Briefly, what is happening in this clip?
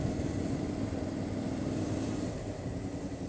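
Honda VFR800's V4 engine running steadily as the motorcycle rides along, heard from the bike itself.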